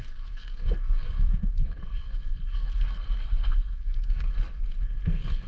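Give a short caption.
Choppy lake water sloshing and splashing against a mask-mounted action camera held at the surface, over a steady low rumble, with irregular sharper splashes.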